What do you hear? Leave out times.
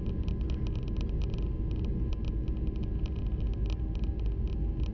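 Boeing 737-800's CFM56-7B jet engines running steadily at low power while the airliner taxis, heard inside the cabin: a steady low rumble under a steady whine, with frequent light rattles.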